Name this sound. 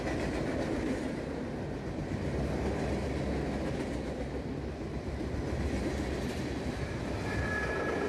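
freight train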